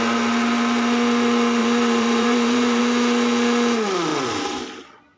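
Electric mixer-grinder (mixie) running steadily at a constant pitch while grinding chutney in its jar. About four seconds in it is switched off and spins down, its pitch falling away over about a second.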